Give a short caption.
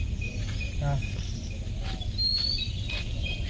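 Outdoor ambience of insects and birds.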